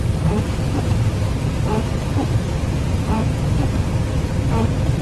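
Steady low rumble of a car driving on a wet, snowy highway: tyre and engine noise heard from inside the car's cabin.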